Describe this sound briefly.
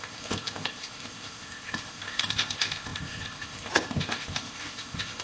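Small parts being handled and fitted: scattered light clicks and clinks of bolts, nylon washers and a flapper valve being worked into place on a fuel-cell fill plate.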